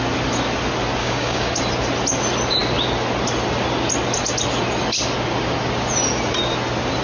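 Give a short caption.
Outdoor ambience.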